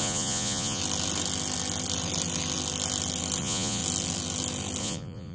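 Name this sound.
TIG welder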